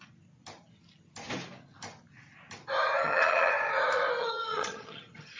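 A rooster crows once, a call of about two seconds starting halfway through that drops in pitch at the end. A few sharp clicks come before it.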